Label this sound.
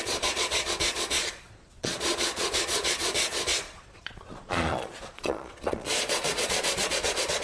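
sandpaper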